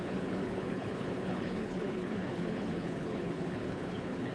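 71-631 (KTM-31) tram running along its track, heard from inside the driver's cab: a steady rolling noise with a constant low hum.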